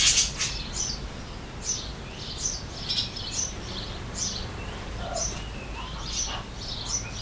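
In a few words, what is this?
birds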